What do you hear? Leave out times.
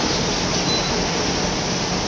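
Tissue paper production line machinery running with a steady, noisy din.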